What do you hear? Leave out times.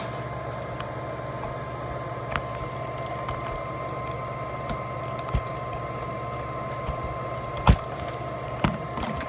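Scattered clicks and knocks of test equipment and leads being handled on a repair bench, over a steady low hum and a faint, thin, steady high tone.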